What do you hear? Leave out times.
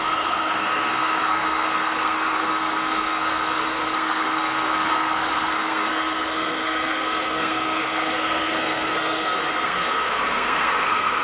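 Heat gun running steadily with a faint high whine, blowing hot air to soften the glue holding a car door speaker's cover in its mount.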